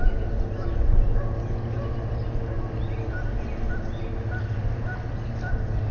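Outdoor ambience with a steady low rumble and small birds chirping in the distance: a short, thin note repeating about twice a second, with scattered higher chirps.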